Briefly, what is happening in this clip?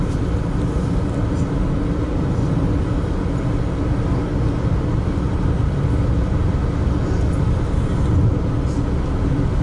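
Steady rumble of a moving car heard from inside the cabin: engine, tyre and road noise, with a faint steady hum.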